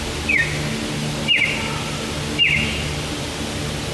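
A bird calling: three short, falling chirps about a second apart, faint, over a low steady hum.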